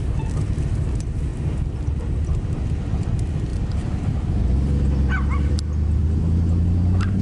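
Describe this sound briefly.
A road vehicle's engine pulling away.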